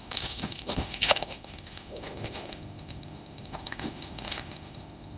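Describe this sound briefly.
Dry twigs and leaf litter crunching and snapping.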